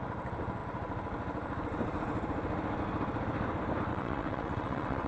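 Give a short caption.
Royal Enfield Classic 350 BS6's single-cylinder engine running steadily while riding, with road and wind noise.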